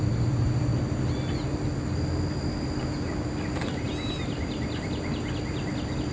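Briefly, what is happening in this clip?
Natural ambience: insects droning steadily at a high pitch, with birds giving short rapid trills on and off.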